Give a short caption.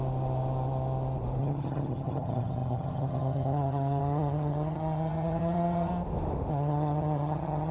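Formula Mazda's 13B two-rotor rotary engine, heard onboard, pulling hard through the gears.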